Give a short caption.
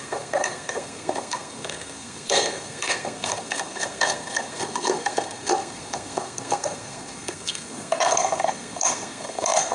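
A small screwdriver working the tiny screws on the knobs of a 1964 Beaver mechanical adding machine as the knobs are removed. Faint, irregular metallic clicks, ticks and scrapes.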